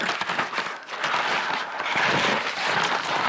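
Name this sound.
bubble wrap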